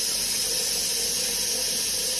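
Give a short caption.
Kitchen faucet running a steady stream of water into a percolator coffee pot as it is filled.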